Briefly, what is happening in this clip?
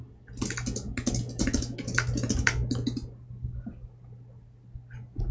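Typing on a computer keyboard.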